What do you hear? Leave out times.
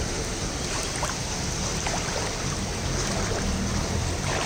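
Muddy floodwater sloshing and splashing around someone's feet as they wade through it, over a steady watery hiss.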